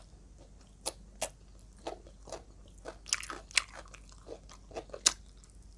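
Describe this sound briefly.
Close-up chewing and crunching of crisp skin-on frog fried in fish sauce, eaten with raw vegetables: a string of short, irregular crunches.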